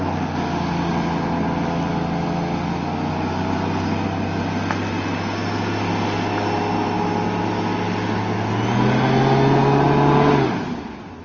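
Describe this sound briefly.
Airslide H37 hovercraft's engine and ducted propeller fan running hard with a steady drone.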